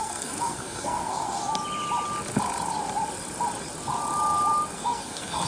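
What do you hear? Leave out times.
Birds calling in the bush.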